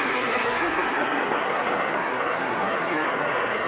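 Whitewater rapid rushing over boulders, a steady, unbroken roar of water.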